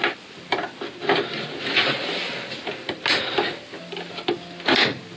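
Hands working inside a desktop PC case, pushing power cables aside and fitting a RAM stick: rustling and small plastic clicks, with two sharp clicks about three and four and a half seconds in, the second the loudest.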